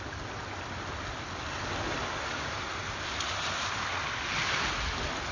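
Small waves washing on a rocky shore, a steady hiss of surf. Gusts of wind buffet the phone's microphone, strongest near the end.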